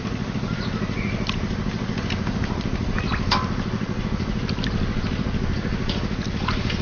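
Water splashing and sloshing in a steel bowl as raw chicken legs are rinsed and rubbed by hand, with short drips and splashes throughout. Under it runs a steady, low, evenly pulsing drone like a small engine.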